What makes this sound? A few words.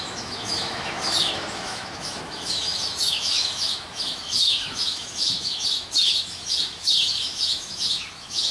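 bird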